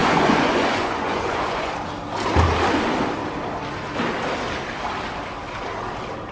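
Pool water splashing and sloshing as people play in it, a continuous wash of water noise that swells and ebbs.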